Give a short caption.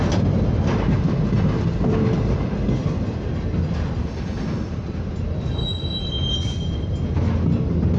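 Union Pacific maintenance-of-way work train's loaded flatcars rolling past: a steady low rumble of steel wheels on rail with irregular clanks and clicks. Brief high wheel squeals now and then.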